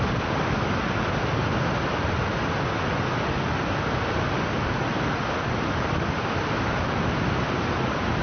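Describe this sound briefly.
Steady rush of a rocky mountain stream, white water tumbling over boulders and small cascades.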